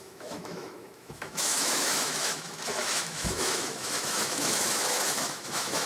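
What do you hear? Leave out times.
Thin plastic bag rustling and crinkling in a few loud bursts as it is handled, with a few light bumps in between.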